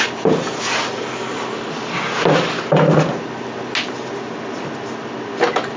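Workshop handling noise at a wooden router table: a short brushing scrape, then several sharp knocks and clatters as a melamine-faced board and wooden pieces are set down on the tabletop, the loudest two close together near the middle.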